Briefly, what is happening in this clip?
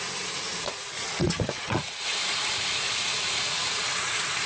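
Steady hiss of water escaping from a freeze-burst fresh-water pipe.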